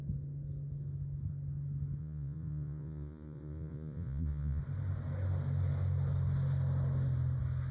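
A pickup truck drives past on the road. Its engine hum and tyre noise swell to a peak around six and a half seconds in, then fade.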